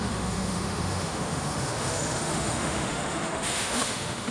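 City transit bus running as it drives up and pulls in to the curb. About three and a half seconds in, a short sharp hiss of its air brakes.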